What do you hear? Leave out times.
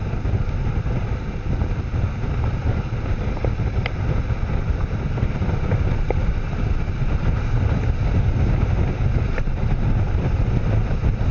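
Kawasaki motorcycle riding a gravel road at steady speed: heavy wind noise on the microphone over the engine and the tyres on loose gravel, with a few sharp ticks.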